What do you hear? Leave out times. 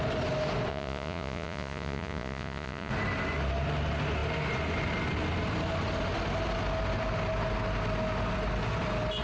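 Loud, steady heavy road traffic: diesel trucks, including dump trucks and a cement mixer, and motorcycles passing close by, their engines making a continuous rumble.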